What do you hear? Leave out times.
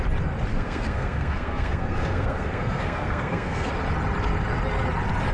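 Steady outdoor mix of moving water and distant boat motor noise, with no single sound standing out.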